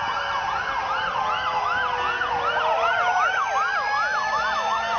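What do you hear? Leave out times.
Many sirens from a convoy of fire trucks and escort motorcycles sound at once: fast yelping warbles overlap slower rising and falling wails.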